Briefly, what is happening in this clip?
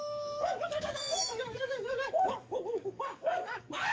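Dog vocalizing in play.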